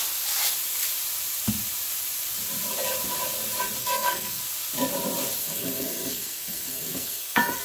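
Diced onion, celery and bell pepper sizzling softly in a cast-iron skillet while a wooden spoon stirs and scrapes them around the pan. A sharp clink of the spoon against the pan near the end.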